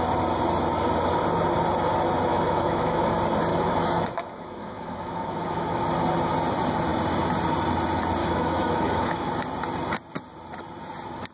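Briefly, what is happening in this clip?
A steady mechanical hum, like a fan or blower running.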